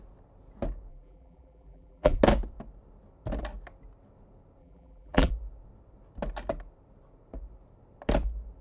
Sound effects > Objects / House appliances
COMTelph-Blue Snowball Microphone, CU Landline Pushbutton, Pick Up, Hang Up, Slam Reciever Nicholas Judy TDC
A landline pushbutton telephone picking up, hanging up and slamming the reciever.